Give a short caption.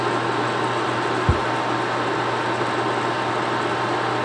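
Steady hum and hiss of a glass-top electric cooktop running under a lidded stainless-steel pot, with a faint high whine.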